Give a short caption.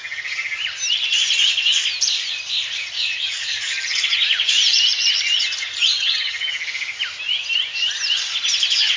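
Several songbirds singing and chirping over one another without a break.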